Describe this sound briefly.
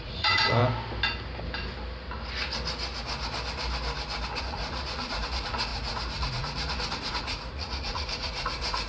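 Raw beetroot being grated on a small plastic hand grater.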